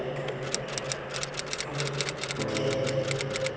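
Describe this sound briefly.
Rapid, steady clicking of keys being typed on a keyboard, sounding out the text as it appears in a search bar.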